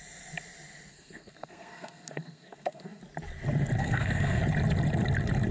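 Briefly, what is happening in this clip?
Scuba diver breathing through a regulator underwater.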